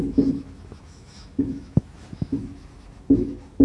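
Marker pen writing on a whiteboard in short strokes, with a few sharp ticks of the tip against the board about halfway through.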